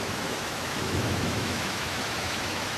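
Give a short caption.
Thunder rolling over steady rain.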